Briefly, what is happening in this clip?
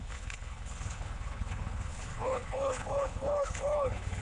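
Dump truck's engine idling with a steady low rumble.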